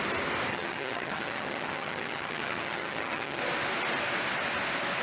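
Steady rushing noise of water and air circulating in an aquaculture greenhouse's fish tanks, with a faint steady hum.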